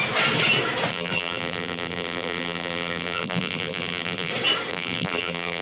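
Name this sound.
sewing machine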